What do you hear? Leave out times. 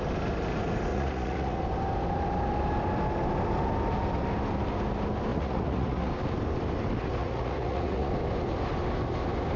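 Go-kart engine running at racing speed, heard onboard.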